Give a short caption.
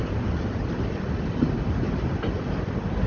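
CSX freight train cars rolling past: a steady rumble of steel wheels on the rails, with a few brief louder knocks.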